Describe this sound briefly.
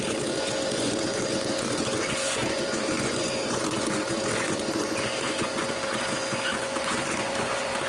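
Vacuum cleaner running with a steady whine while its wand sucks up loose squares of tissue paper from carpet, the paper crackling and ticking as pieces are drawn into the hose.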